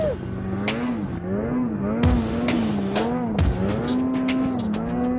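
Snowmobile engine under way in snow, its revs rising and falling again and again as the throttle is worked. Sharp knocks come every second or so, and a quick run of clicks follows near the end.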